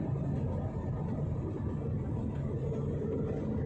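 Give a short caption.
Engine and road noise heard from inside a moving car's cabin.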